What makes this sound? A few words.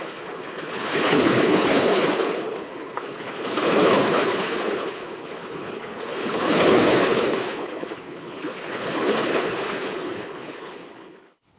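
waves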